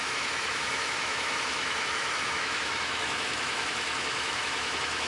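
Shop grinding machine running steadily.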